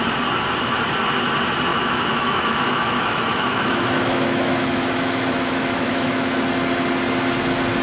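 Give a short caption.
CNC lathe turning a steel shaft under flood coolant, running steadily with coolant spraying.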